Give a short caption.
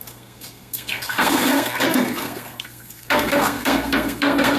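Metal ladle stirring concentrated stock in a large aluminium stock pot, the liquid sloshing and splashing.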